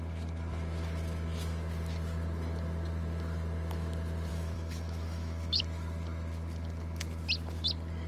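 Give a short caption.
A chick peeping.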